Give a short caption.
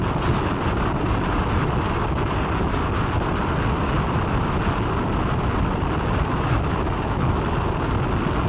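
Farakka Express passenger train running at speed, a steady loud rush and rumble heard from on board, with wind buffeting the microphone.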